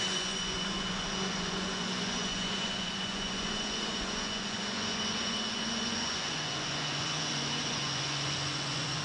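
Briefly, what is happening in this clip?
Boeing F/A-18 Hornets' twin General Electric jet engines running at ground idle: a loud steady roar with a high whine.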